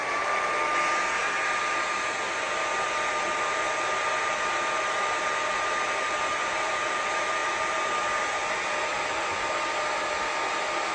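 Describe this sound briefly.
Handheld hair dryer with a diffuser attachment running, a steady rush of air over a motor whine.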